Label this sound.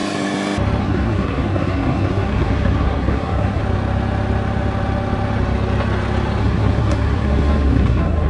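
forklift engine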